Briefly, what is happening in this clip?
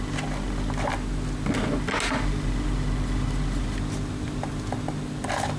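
Scratchy scraping and dabbing of a tool working acrylic paint through a plastic stencil onto a paper page.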